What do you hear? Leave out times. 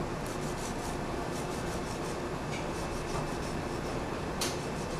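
Chinese cleaver scoring a scaled mullet fillet on a wooden chopping block: a run of light, crisp clicks as the blade cuts through the scaly skin.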